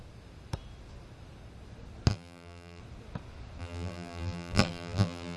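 A volleyball being struck by players' hands and forearms during a rally: five sharp slaps one to one and a half seconds apart, the loudest two in quick succession about four and a half seconds in.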